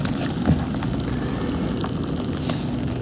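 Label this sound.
bubble wrap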